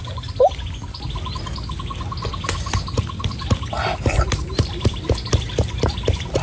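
Heavy cleaver chopping pork on a wooden stump chopping block: quick, even knocks at about four a second, starting about two and a half seconds in. About half a second in there is a single short rising chirp.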